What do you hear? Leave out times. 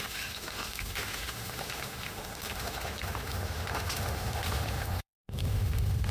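Food frying in oil in a pan on a portable gas camping stove, a steady sizzle with many scattered crackles.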